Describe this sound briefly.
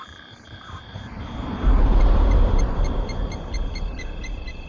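Night chorus of frogs and insects: a steady high trill broken into long notes.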